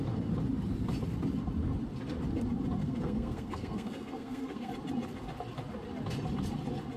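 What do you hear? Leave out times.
Narrow gauge steam train running steadily, the coach rumbling and its wheels clicking over the rail joints.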